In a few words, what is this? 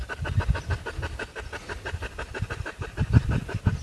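dog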